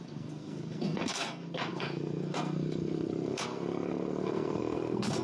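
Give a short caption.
Hammering at the base of a satellite dish's metal pole mount.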